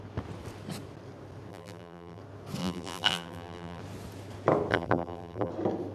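Carbon-fibre detector enhancer tubes being handled and set down on a wooden tabletop: scattered light clicks and knocks, coming in little clusters about two and a half seconds in and again about four and a half seconds in, with a sharp click near the end.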